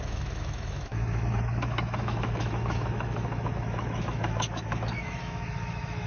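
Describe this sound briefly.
Diesel engine of heavy construction machinery running steadily, with a couple of short metallic knocks.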